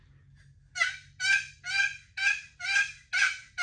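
Wooden turkey box call worked back and forth to make a hen turkey yelp: a run of about eight short, evenly spaced notes, beginning about a second in.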